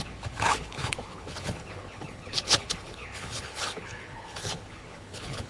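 A hand rubbing and pressing on plastic film stretched over a round container, giving short bursts of crinkling and scraping. Birds chirp faintly in the background.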